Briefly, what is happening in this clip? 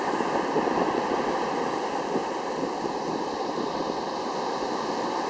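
Sea surf.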